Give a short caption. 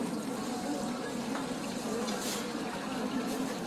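Mung bean pancakes (bindaetteok) frying in a shallow griddle of hot oil, a steady sizzle, with a few brief metal spatula sounds against the pan.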